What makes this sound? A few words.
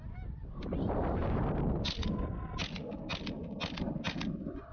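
snow geese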